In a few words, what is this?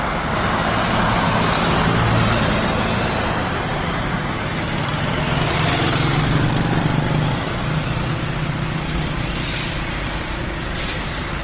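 street traffic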